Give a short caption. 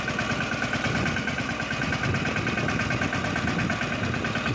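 Small farm tractor's diesel engine running steadily under way, with a fast, even chugging.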